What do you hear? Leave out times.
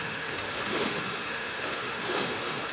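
Cement-sack making machine running, its rollers and feed mechanism knocking in a regular, even clatter as printed sacks pass through, over a steady high hum.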